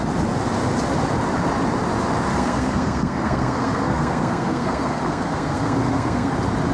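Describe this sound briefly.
Busy road traffic, with double-decker buses and cars driving past: engines running under a steady rush of tyre noise.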